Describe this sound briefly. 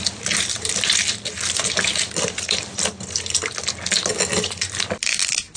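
Hands squishing a slime coated in tiny foam beads, giving dense small crackles and pops.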